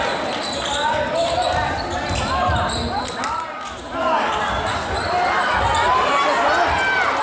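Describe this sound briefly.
Basketball game in a gym: a ball being dribbled on the hardwood court, with crowd and players' voices and shouts all through, echoing in the large hall.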